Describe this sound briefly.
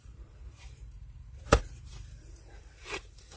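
A short-handled hoe striking into a dry earth bank.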